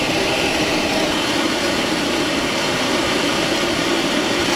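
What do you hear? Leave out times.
Hose-type pet grooming blow dryer running steadily, blowing air through a large dog's wet coat: a constant rushing of air at an even level.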